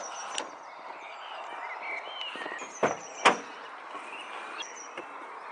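Outdoor ambience: a steady hiss with faint, short high chirps, broken by a few sharp knocks, the loudest two close together a little after two and a half seconds in.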